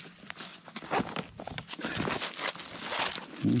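Hands working a backpack: a nylon strap pulled through its plastic buckle, then rummaging in the pack's pocket, with scattered clicks and scrapes and a longer rustle of fabric and plastic wrapping in the second half.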